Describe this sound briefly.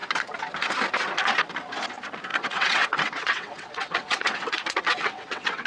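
Stiff, shiny plastic sheet crinkling and crackling as it is folded and pressed by hand, in a dense run of small crackles.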